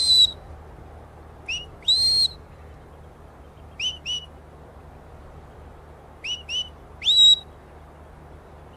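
A sheepdog handler's whistle commands to a working border collie: one long note, then a short and a longer note, then two short chirps, then two short chirps and a longer note that rises and holds.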